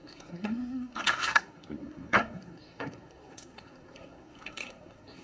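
Metal spoons and a fork clinking and scraping against ceramic bowls and a steel hot pot as food is served and eaten: scattered irregular clinks, the loudest about one and two seconds in.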